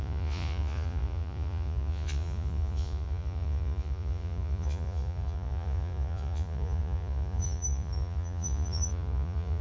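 Steady low roar of a glassblowing furnace and its burners, with a few light clicks and a brief high squeak from the blowpipe and tools being worked at the bench.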